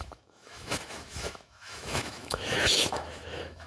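Shoes shuffling and scuffing on a wooden floor as a boxer shifts and pivots his stance, with a louder hissing scrape about three seconds in.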